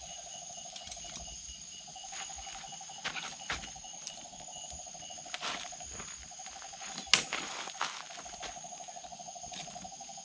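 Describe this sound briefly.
Night insects calling steadily.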